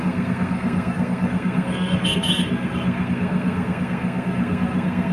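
Motor vehicle engine running steadily, a low hum that pulses rapidly, with a short high-pitched chirp about two seconds in.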